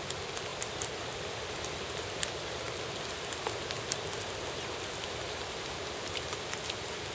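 A locust being chewed: faint, irregular crunching ticks over a quiet, steady outdoor hiss.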